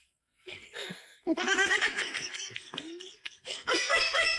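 A woman laughing hard in two bouts, the first about one and a half seconds in and the second about three and a half seconds in.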